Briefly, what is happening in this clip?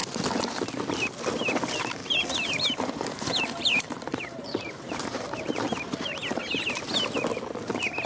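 A brood of ducklings peeping continually in many short, high chirps while they feed, with a steady clatter of small clicks and taps as they peck grain from their feeding dish.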